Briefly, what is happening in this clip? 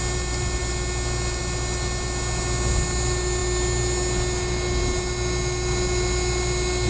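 Steady electrical hum, with a few faint clicks and taps of a hex driver working on the RC motorcycle's metal steering linkage.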